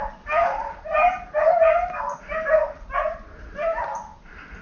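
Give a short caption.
Rabbit dogs barking on a rabbit's trail.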